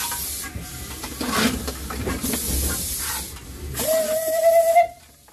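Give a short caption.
A Baldwin steam locomotive being hand-fired: a coal shovel scrapes and clatters on the coal and the firehole, over a steady hiss of steam and the rumble of the fire.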